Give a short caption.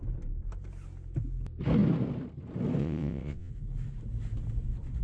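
A car door shuts with a single thunk.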